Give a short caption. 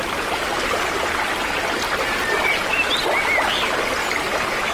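A shallow, fast river running over stones: a steady rush of water with many small bubbling gurgles scattered through it.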